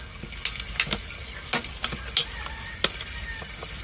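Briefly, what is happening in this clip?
Liquid poured from a large plastic jug into a small plastic bottle: a faint trickle as the bottle fills.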